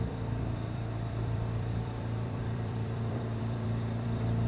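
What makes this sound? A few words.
railcar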